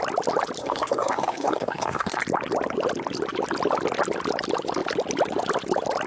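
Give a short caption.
Water bubbling and splashing without a break, a dense run of small pops and plops.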